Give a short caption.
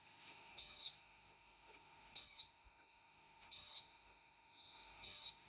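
Female Japanese white-eye call of the kind played to stimulate male white-eyes to sing.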